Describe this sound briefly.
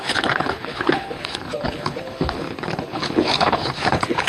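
Cardboard toy box being slid open and handled: irregular scraping and rustling of the cardboard, crinkling packaging and scattered sharp clicks and taps.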